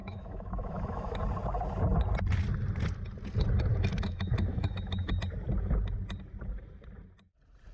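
Wind rumbling on the microphone over the sea, with a run of sharp knocks and scrapes through the middle. The sound drops out abruptly near the end.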